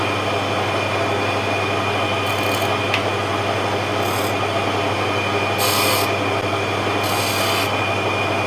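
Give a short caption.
Wood lathe running with a steady hum while a turning chisel cuts into the spinning wood blank, the scraping cutting noise coming and going as the tool is pressed in and eased off.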